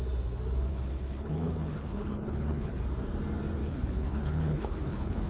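Steady low road rumble and engine hum of a moving car, heard from inside the cabin.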